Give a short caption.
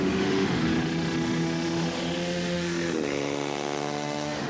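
150 cc racing kart engines running hard on a dirt track, their pitch repeatedly rising and falling as the karts accelerate down the straights and ease off into the corners, with more than one engine heard at once.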